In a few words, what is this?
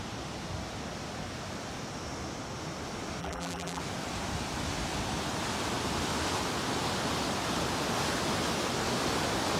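canal water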